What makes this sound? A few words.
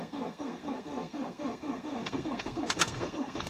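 diesel engine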